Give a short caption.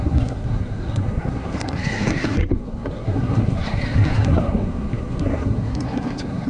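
Wind buffeting the microphone over water sloshing against the side of a small fishing craft.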